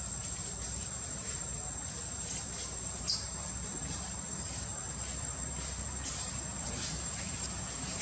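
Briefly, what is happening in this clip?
Steady high-pitched insect drone over a low rumble.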